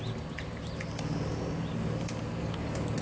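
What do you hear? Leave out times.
Outdoor background noise: a steady low hum with scattered faint clicks and short high chirps.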